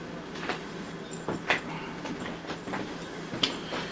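Low room noise with a few faint, sharp clicks, the last one near the end.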